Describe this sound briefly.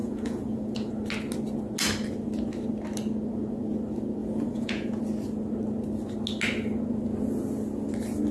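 Sparse small clicks and ticks of an Allen key working in a lock-on handlebar grip's clamp screw as it is tightened.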